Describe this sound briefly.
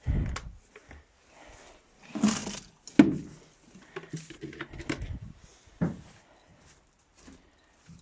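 Irregular thumps, rustles and clatter of someone moving about a straw-bedded horse stall, with the phone itself being handled.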